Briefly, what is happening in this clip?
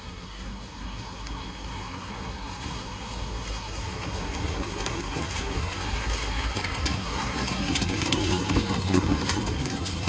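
Ford pickup truck driving slowly closer on pavement.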